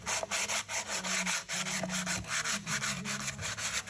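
A trailer wheel rim being sanded by hand with an abrasive pad, in quick back-and-forth scrubbing strokes of about five a second. The metal is being scuffed dull so that paint will stick.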